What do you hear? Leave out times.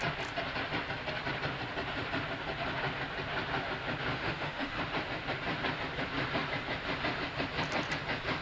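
Victorian Railways K class 2-8-0 steam locomotive working hard at the head of a passenger train, its exhaust beating in a fast, regular rhythm with steam hiss. The beats grow steadily louder as it approaches.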